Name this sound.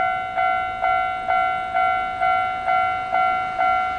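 crossing bell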